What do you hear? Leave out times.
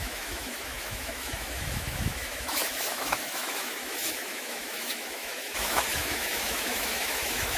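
Mountain stream water running with a steady rushing hiss, broken by irregular low rumbles and a few faint clicks.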